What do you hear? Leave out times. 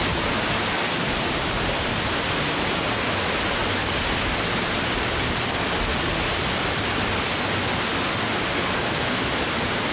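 Steady, even rush of falling water from Tad Yeuang waterfall.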